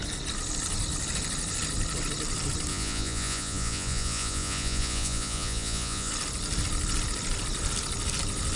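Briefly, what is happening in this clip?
Spinning fishing reel being cranked to bring in a hooked fish, a steady mechanical whirr of the reel.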